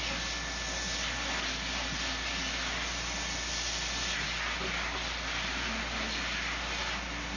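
A steady, even hiss of background noise.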